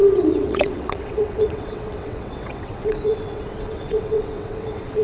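Dusk forest ambience: insects chirping in a steady high pulse about five times a second, with a low double note repeating every second or so and a few faint clicks.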